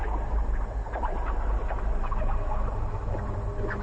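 A steady low drone with a scattered run of short, quick squeaks or chirps over it.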